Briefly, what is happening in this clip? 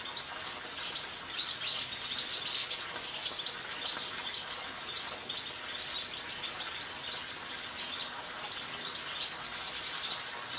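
A flock of European goldfinches twittering and chirping, many short calls overlapping.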